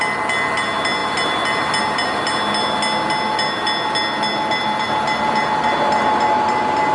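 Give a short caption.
East Broad Top diesel locomotive M7 rolling slowly past with its engine running and a steady whine, pulling wooden passenger coaches.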